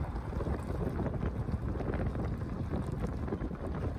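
Wind buffeting the microphone of a phone held out of a moving Jeep's window: a loud, uneven rumble.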